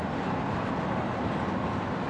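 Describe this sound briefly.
Railroad tank cars of a freight oil train rolling past: a steady, unbroken rumble of steel wheels on rail.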